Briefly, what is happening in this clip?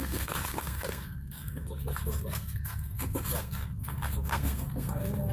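Hands firming moist soil around cucumber seedlings in a plastic jerrycan planter: faint rustling and crackling with many scattered small clicks.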